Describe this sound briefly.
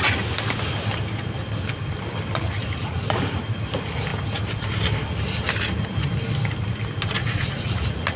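Kittens and a cat crunching dry kibble, with scattered small clicks of the pellets and a plastic spoon pushing them across cardboard, over a steady low hum.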